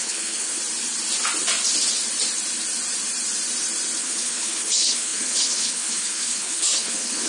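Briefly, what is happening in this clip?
Faworki dough strips deep-frying in a pot of hot rapeseed oil: a steady sizzling hiss, with a few short sharp clicks scattered through it.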